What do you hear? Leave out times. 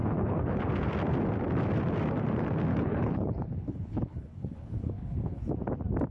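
Strong wind buffeting the camera microphone as a loud, steady rush.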